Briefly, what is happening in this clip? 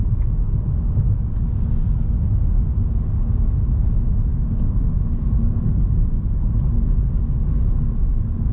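Steady in-cabin drone of a 2009 Audi S5's 4.2-litre V8 and its tyres on a wet road while cruising at an even speed. It is a low, unbroken rumble with no gear changes or revs.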